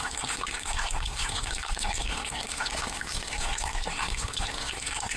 Horní Benešov, Česko - Flowing water